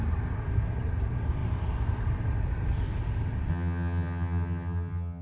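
Steady road and engine rumble of a moving vehicle, with a faint steady hum. It drops away sharply just before the end.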